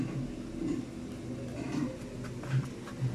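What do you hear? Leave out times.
Paper sketchbook pages being handled and turned.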